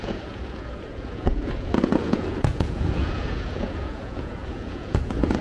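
Aerial fireworks going off in quick clusters of sharp bangs and crackles, one from about one and a half to nearly three seconds in and another near the end, over a continuous low rumble.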